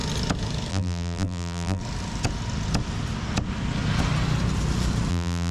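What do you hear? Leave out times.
Steady street traffic noise, with scattered sharp knocks of a meat cleaver chopping grilled pork on a thick round wooden chopping block.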